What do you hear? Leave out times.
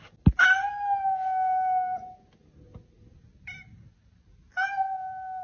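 Cat yowling at another cat in a standoff.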